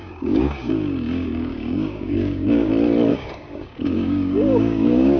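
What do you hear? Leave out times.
Dirt bike engine running at light throttle.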